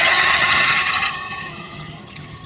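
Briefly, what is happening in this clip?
A micro foam RC airliner's small electric motor and propeller whining, its pitch sliding up and down with the throttle.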